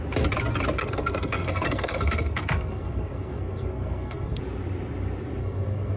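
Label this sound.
whisk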